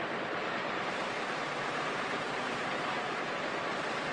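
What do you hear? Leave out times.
Large horizontal disc sander running, with a wooden drum ring pressed onto the spinning abrasive disc to flatten its edge.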